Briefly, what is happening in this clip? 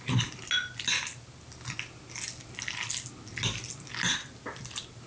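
A metal utensil scraping and clinking against a ceramic bowl, mixed with close chewing: a string of faint, short, irregular clicks and scrapes.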